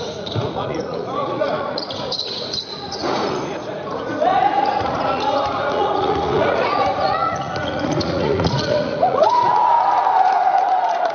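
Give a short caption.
Basketball being dribbled, with repeated ball bounces and short high squeaks of sneakers on a hall floor during play, under players and coaches shouting calls.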